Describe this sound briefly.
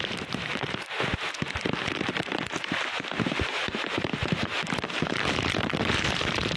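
Typhoon rain pouring down while strong wind gusts thrash the trees.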